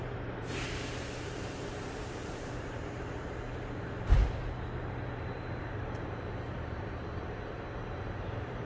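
Cabin sound of a Korail Suin Line electric commuter train car: a steady low hum with a hiss of air about half a second in that lasts roughly two seconds. A single heavy thump comes near the middle.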